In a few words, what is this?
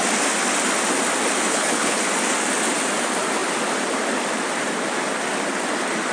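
river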